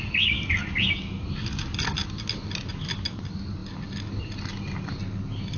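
Cat crunching dry kibble, a run of small crisp clicks throughout. A bird chirps a few times in about the first second.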